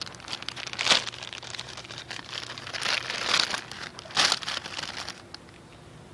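English Mastiff's muzzle snuffling and rubbing right against the phone's microphone: irregular rustling, crinkly bursts, loudest in the middle, that die down near the end.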